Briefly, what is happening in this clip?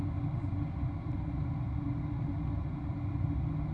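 Steady cabin noise inside a Boeing 737-800 in flight: a low rumble from airflow and its CFM56-7B turbofan engines, with a steady hum over it.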